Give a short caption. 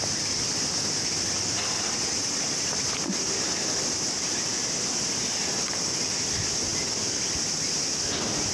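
Steady high-pitched chorus of insects droning without a break, with a few faint knocks and rustles.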